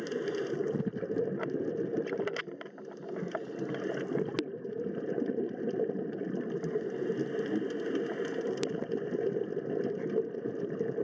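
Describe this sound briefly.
Scuba diver's breathing through a regulator heard underwater through a waterproof camera's microphone: a steady muffled rush.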